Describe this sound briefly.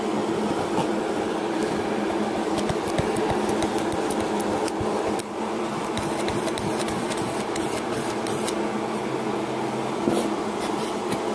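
Small metal palette knife scraping and spreading oil paint across a canvas.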